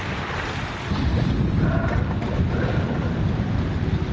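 Wind buffeting the microphone over the rush of the sea aboard a sailboat under way. About a second in, the hiss drops away and a heavier, louder low rumble takes over.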